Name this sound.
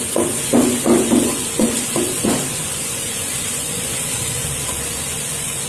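frying onions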